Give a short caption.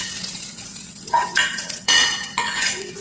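Hot tempering oil with cumin seeds and whole dried red chillies sizzling as it is poured from a small pan onto yogurt raita, with a metal spoon scraping the pan several times.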